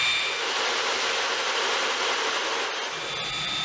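Afterburning military jet engine running with its afterburner lit, in a hush house test cell: a steady roar of exhaust noise. A faint high whine above it drops out about half a second in and returns near the end.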